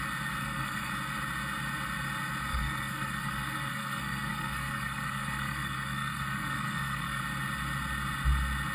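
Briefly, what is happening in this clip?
Fadal VMC5020A CNC machining center running with no cut being taken, a steady mechanical hum with several held whining tones.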